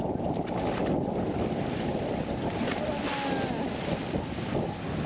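Wind buffeting the microphone over sea waves washing against the ladder steps, with splashing as a man wades down into the sea and starts swimming.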